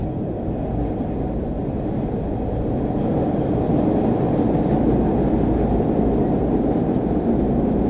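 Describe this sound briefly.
MBTA Orange Line Hawker Siddeley 01200 series subway train running on the rails.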